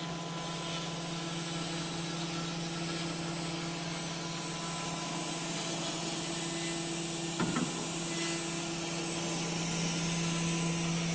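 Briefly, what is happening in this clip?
4-axis CNC router running, its spindle carving a block of white foam.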